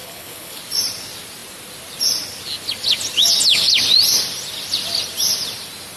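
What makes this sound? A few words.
bird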